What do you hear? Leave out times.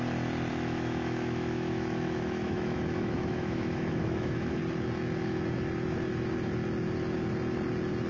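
Motorboat engine running steadily under way at cruising speed, a constant engine note with a rush of water and wind along the hull.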